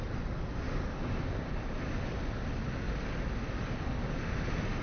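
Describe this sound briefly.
Steady road and wind noise inside a moving car: an even rush of tyre and wind sound that holds level throughout.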